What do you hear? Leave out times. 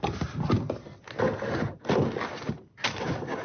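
A cardboard box being handled and pushed, making irregular knocks, thuds and scraping, with two brief dropouts.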